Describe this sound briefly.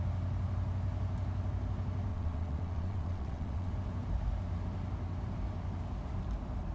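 A car driving at a steady speed.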